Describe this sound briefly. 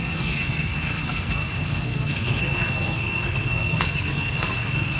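Outdoor background noise: a steady low rumble under a constant high-pitched whine, with a few faint scattered clicks.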